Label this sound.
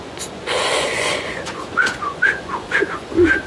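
whistling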